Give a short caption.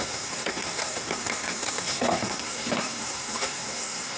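Bamboo poles knocking and clacking.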